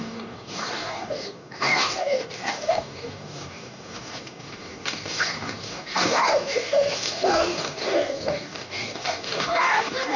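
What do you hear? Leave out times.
Indistinct children's voices.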